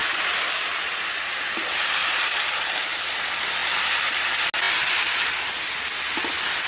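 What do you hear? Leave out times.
Sliced ridge gourd and potatoes sizzling in hot mustard oil in a metal wok, stirred with a steel spatula that scrapes and clicks against the pan now and then.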